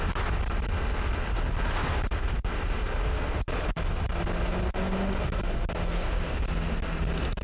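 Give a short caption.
Wind buffeting the microphone over a riding motorbike's engine, a steady low rumble that cuts out for an instant several times.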